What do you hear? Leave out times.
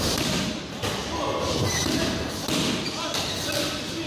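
Gloved punches and kicks landing on Thai pads: a run of sharp thuds and smacks at irregular intervals, with short vocal calls in between.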